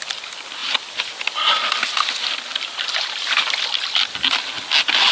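Live roach flapping and splashing as they are shaken out of a mesh keepnet into a plastic bucket of water: irregular slaps, rustles and splashes, busiest in the second half.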